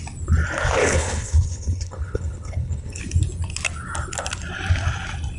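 A spinning rod swished through a lure cast about half a second in, a quick whoosh falling in pitch. Several short clicks of the spinning reel follow as it is handled.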